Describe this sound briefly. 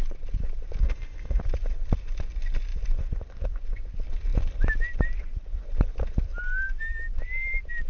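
Bicycle rattling along a rough concrete lane: the wire front basket and frame clatter in irregular knocks over a steady low rumble of riding wind on the microphone.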